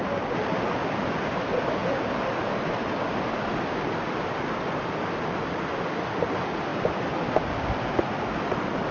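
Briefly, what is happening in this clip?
A steady, even rush of water.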